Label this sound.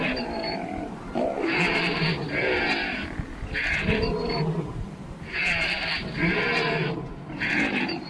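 lion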